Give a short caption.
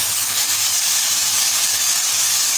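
Chicken pieces sizzling steadily as they fry in oil in a pan.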